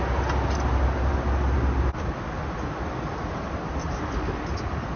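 A steady low mechanical rumble with a hiss above it, which cuts off suddenly about two seconds in and leaves a quieter steady background noise.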